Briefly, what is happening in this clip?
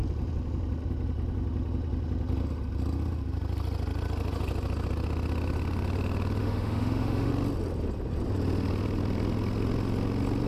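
1996 Harley-Davidson Sportster XL1200 Custom's air-cooled 1200 cc V-twin running under way, heard from a camera mounted on the bike.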